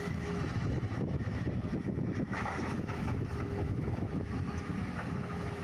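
Hitachi hydraulic excavator's diesel engine running hard under load as it digs and swings a bucket of soil, the engine note getting heavier about half a second in.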